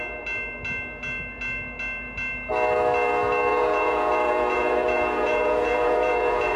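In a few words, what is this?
train horn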